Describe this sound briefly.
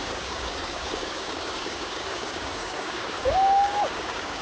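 Small rocky mountain creek flowing steadily over stones, a constant rushing trickle.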